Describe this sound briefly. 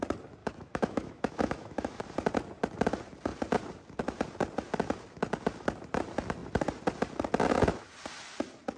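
A fireworks display with a dense run of sharp pops and bangs from bursting aerial shells and crackling stars.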